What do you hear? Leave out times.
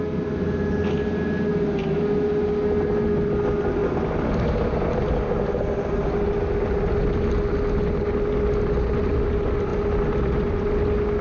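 Diesel earthmoving machine running steadily.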